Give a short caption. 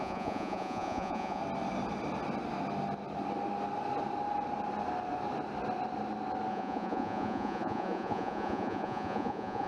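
Saikyo Line commuter train running at speed, heard from inside the carriage: a steady rumble of wheels on rail with a steady whine over it.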